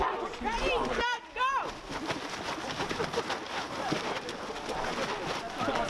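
A group of voices: a few short shouts that rise and fall about a second in, then a busy mix of background voices and quick rustles.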